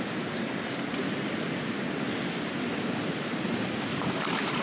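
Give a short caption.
Steady rush of water.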